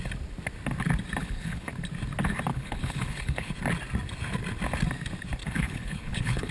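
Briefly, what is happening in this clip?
Wind buffeting a body-worn camera's microphone in a low rumble, with irregular crunching footsteps and rustling as the wearer walks along a dry grass and dirt path.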